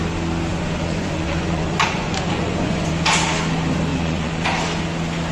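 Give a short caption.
Carrom shot.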